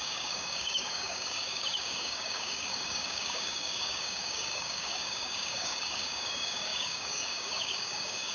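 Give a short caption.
Night-time insect chorus: crickets trilling steadily at several high pitches.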